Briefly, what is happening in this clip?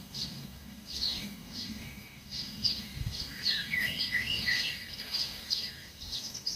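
Wild birds singing.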